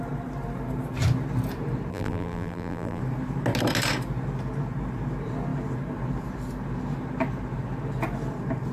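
Small hard objects handled on a tabletop: a light knock about a second in, a brief clattering rattle around three and a half seconds in (the loudest sound), and a couple of faint ticks later, over a steady low hum.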